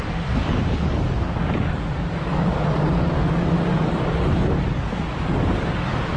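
Wind buffeting the microphone over a steady rushing and low rumbling from the icebreaker USCGC Healy's hull shoving through broken sea ice and water.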